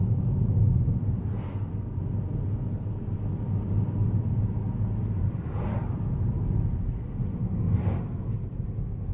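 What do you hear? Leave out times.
A car running at driving speed, giving a steady low engine and road rumble.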